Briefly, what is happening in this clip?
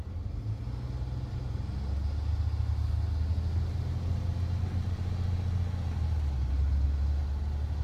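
Car engine and tyre noise on a snow-covered road, heard from inside the cabin: a steady low drone that shifts in pitch several times as the car speeds up and slows down.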